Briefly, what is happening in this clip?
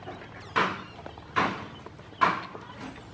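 Ducklings splashing and dabbling in a shallow plastic basin of water.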